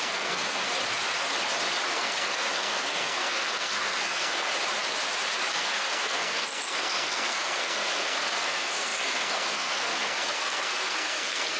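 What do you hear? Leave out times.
Steady rain falling through trees, a dense patter of drops.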